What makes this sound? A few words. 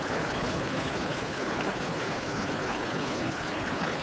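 river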